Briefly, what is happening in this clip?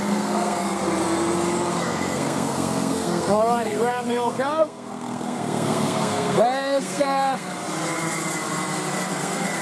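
Several racing kart engines running as the karts lap the track, a steady drone with engine notes rising and falling as they pass.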